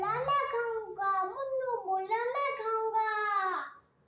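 A young girl singing on her own, without accompaniment, in three or four phrases of long, gliding held notes. She stops just before the end.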